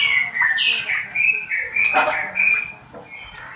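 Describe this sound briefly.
A bird chirping.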